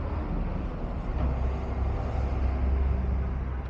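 Street traffic noise: a steady low vehicle rumble that swells in the middle and eases off near the end.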